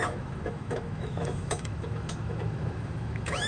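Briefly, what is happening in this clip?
Electric tilt-and-trim pump motor on a Yamaha 90 outboard whining steadily as the trim is cycled to work air out after a fluid refill.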